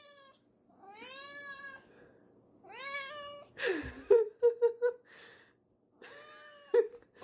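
Domestic cat meowing again and again: several long meows that rise and fall in pitch, with a quick run of short chirping meows about four seconds in. The cat is begging to be fed.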